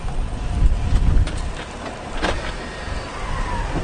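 Chevrolet Silverado pickup truck driving slowly past, a low steady rumble with wind buffeting the microphone. One sharp knock about two and a half seconds in.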